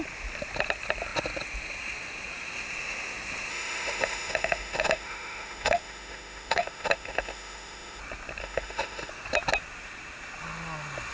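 Scattered sharp clicks and taps, some in quick pairs, over a faint steady hiss; a short low falling sound near the end.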